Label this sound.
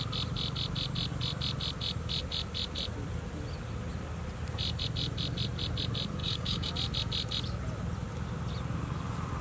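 insect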